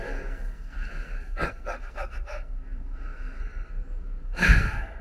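A man breathing hard through the mouth as he climbs a steep trail, with a quick run of short breaths about two seconds in and a loud exhale near the end.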